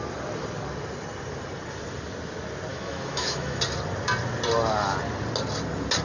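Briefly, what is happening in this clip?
Metal ladle clanking and scraping against an aluminium wok while stirring noodle soup.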